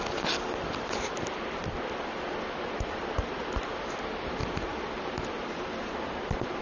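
Irregular light taps of fingertips typing on a phone's touchscreen keyboard, over a steady hiss, with a louder pair of taps near the end.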